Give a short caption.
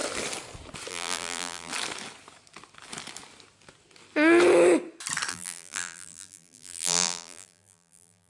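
Christmas wrapping paper crinkling and crumpling in irregular bursts as it is scrunched and folded around a present.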